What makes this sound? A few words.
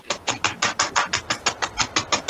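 felting needle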